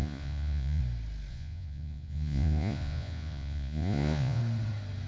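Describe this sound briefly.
Alfa Romeo 75 exhaust at the tailpipe: the engine idles steadily.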